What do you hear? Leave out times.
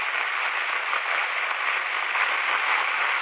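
A dense, steady crackling hiss.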